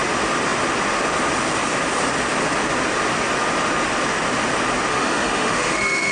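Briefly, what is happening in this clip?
CNC lathe spindle spinning up a large round bar.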